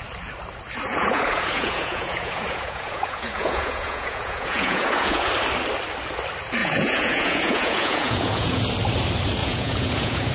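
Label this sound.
ocean waves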